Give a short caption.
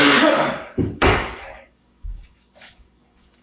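Kitchen handling noises.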